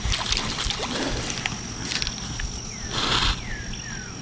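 Pond-side summer ambience: a steady high insect drone, with a bird giving short falling chirps several times in the second half. A brief rustle of handling, about three seconds in, is the loudest sound.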